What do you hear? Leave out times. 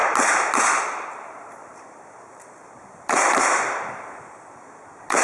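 Revolver shots fired in quick strings of several rounds, each with a short ringing echo.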